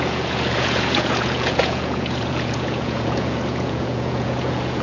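Water sloshing against jetty rocks and wind, over a steady low motor hum from a boat out on the water.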